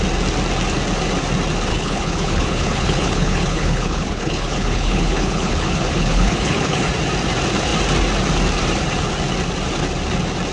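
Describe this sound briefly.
Rain falling on glass, a steady hiss.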